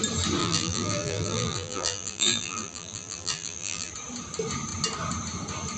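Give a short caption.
Glassware being handled: a drinking glass clinks and knocks against glass and the tabletop several times.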